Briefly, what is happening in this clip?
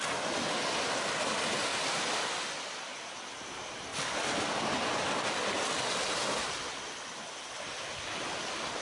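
Small waves breaking and washing up a shallow sandy beach.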